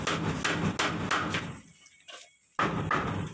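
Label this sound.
hammer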